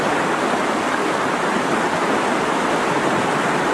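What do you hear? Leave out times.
Mountain river rapids rushing: whitewater pouring steadily over rocks, an even, unbroken noise of flowing water.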